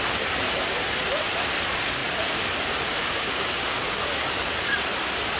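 Water of a waterfall rushing steadily over broad stepped rock terraces: an even, unbroken hiss.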